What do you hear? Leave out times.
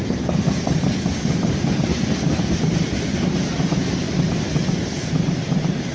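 Freight wagons loaded with coal rolling past on the rails, a steady noise of wheels running over the track.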